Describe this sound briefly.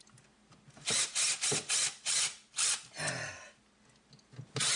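Cordless drill/driver running in short trigger bursts, driving the mounting screws of a duplex electrical outlet into a plastic wall box.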